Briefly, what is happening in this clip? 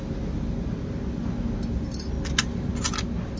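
Miniature stainless-steel toy utensils, a spatula and slotted spoons, clinking and scraping lightly against each other as they are handled.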